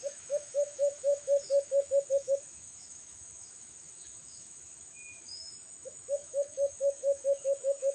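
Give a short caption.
A dove calling.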